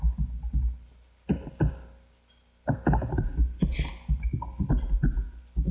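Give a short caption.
Typing on a computer keyboard in quick bursts of keystrokes, with heavy thumps and short pauses between bursts.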